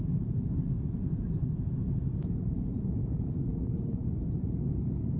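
Jet airliner cabin noise during descent: a steady low rumble of engines and airflow heard from inside the cabin, with one faint click about two seconds in.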